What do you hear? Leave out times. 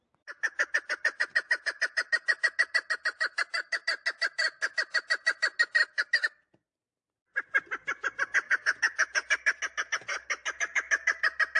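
Chukar partridge hen calling.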